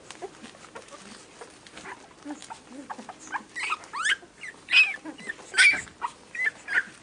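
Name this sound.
puppy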